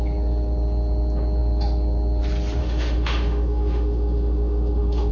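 A steady hum made of a deep drone and several steady tones, with a few faint clicks and a brief hiss about two to three seconds in.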